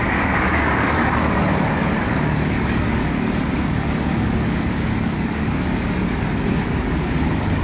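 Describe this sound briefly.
Road traffic on a wet road, with a steady low rumble.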